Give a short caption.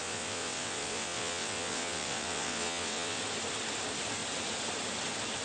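Heavy rain pouring down steadily, a dense, even hiss of water.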